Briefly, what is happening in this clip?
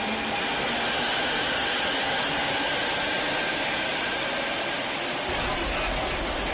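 Barcelona metro electric trains in an underground station.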